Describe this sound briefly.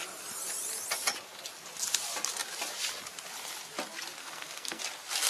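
Scattered knocks and clicks with rustling as a person climbs the steps into a tractor cab and moves about inside it.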